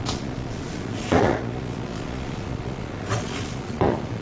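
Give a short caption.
A butcher's knife and a wagyu beef knuckle knocking against a cutting board while the meat is trimmed and turned.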